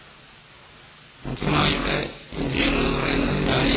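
A man's voice speaking in a lecture. It follows a pause of about a second and a half that holds only faint recording hiss.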